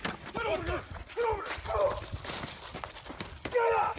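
Running footsteps crunching on a gravel driveway, a quick run of footfalls broken by short shouts.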